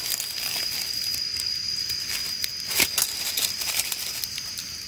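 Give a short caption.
Insects singing in a steady high-pitched chorus.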